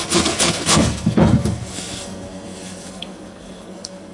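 Raw potato scraped rapidly up and down a cheap metal box grater, a rasping stroke about five times a second, stopping about two seconds in.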